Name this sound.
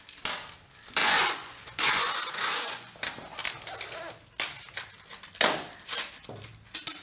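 adhesive tape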